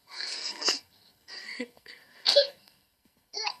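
A young child's breathy vocal noises close to the microphone: three short puffs of breath, the last with a brief voiced sound. A voice starts laughing or speaking near the end.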